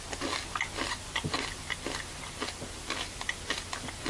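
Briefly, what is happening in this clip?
A person crunching and chewing a chili nut M&M close to the microphone, with irregular crisp crunches.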